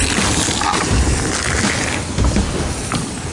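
Bratwurst frying in oil in a small pan, sizzling steadily with scattered small pops.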